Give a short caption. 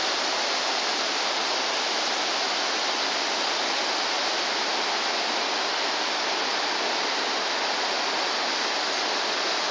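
Shallow, fast-flowing river running over a bed of rocks and stones: a steady, even rush of water that does not change.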